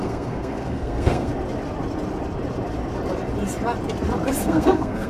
Wieliczka, Poland - Salt Mine Lift
Gmina Wieliczka, Poland, 4 August 2012